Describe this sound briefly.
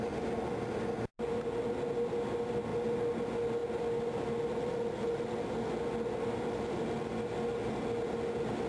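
Cable car winding machinery running: electric drive motors turning the large sheave wheels that haul the cable, a loud, steady mechanical hum with a clear mid-pitched tone.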